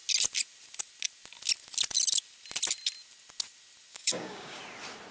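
Scissors snipping, a quick run of short crisp cuts over about four seconds, ending with one sharper click.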